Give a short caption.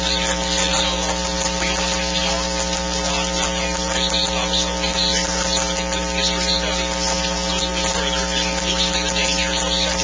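Steady electrical mains hum in the recording's audio chain: a low drone with evenly spaced higher tones buzzing over it and a constant hiss, unchanging in level.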